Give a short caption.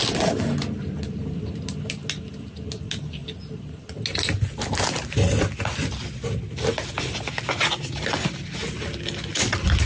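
Plastic packaging crinkling and a small cardboard box being torn open and handled, irregular rustling with scattered sharp clicks and taps as hard plastic parts are taken out.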